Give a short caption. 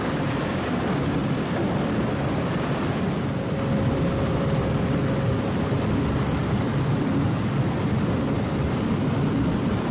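Industrial plastic film shredder and its conveyors running: a loud, steady machinery din.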